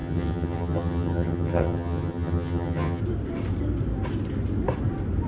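A broom sweeping dust across a tile floor in repeated short strokes, with two light knocks, about one and a half seconds in and near the end, over a low steady background rumble.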